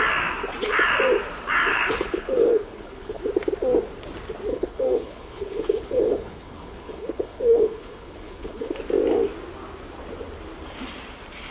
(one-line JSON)
{"title": "Russia, Severodvinsk - Birds in the city", "date": "2013-01-04 13:15:00", "description": "Birds in the city\nrecorded on zoom h4n + roland cs-10em (binaural recording)\nптицы в одном из дворов города Северодвинска", "latitude": "64.54", "longitude": "39.78", "altitude": "7", "timezone": "Europe/Moscow"}